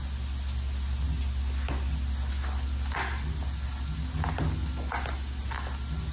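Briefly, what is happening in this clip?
Chef's knife chopping peppers on a wooden cutting board: sharp, irregular knocks of the blade on the board.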